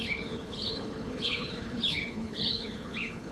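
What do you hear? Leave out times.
Honey bees buzzing among the flowers, a low steady hum.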